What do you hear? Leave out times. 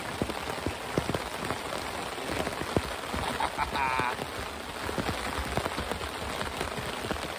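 Heavy rain falling on a tarp rain fly overhead: a steady hiss of rain with scattered sharper drop strikes on the fabric.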